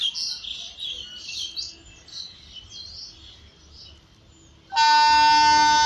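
Birds chirping, then about five seconds in a train's locomotive horn sounds one long, steady blast of about two and a half seconds before trailing off.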